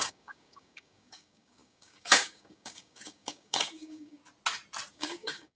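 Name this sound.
clicks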